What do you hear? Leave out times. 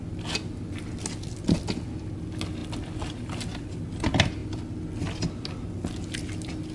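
Scattered soft clicks, scrapes and squishes of a metal fork prodding and turning cooked chicken pieces in an air fryer basket.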